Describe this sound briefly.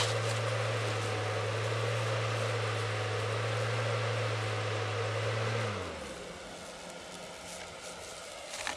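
Small electric ventilation fan in a hornet-suit hood whirring with a steady low hum.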